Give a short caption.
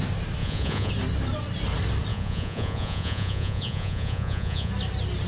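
Chickens clucking, with rapid high falling chirps throughout and a few thumps.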